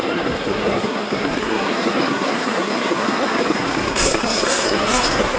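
Fast, shallow mountain river rushing over a stony bed: a steady, even rush of water. A few brief high-pitched sounds come about three and a half to four and a half seconds in.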